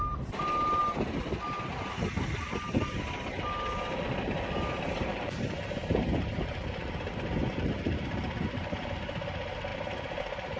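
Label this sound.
reversing alarm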